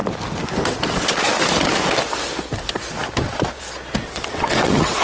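Irregular clicks, knocks and rustling of someone handling things and settling into the driver's seat of a cold, parked car.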